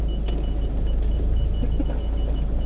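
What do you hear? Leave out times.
A road vehicle driving.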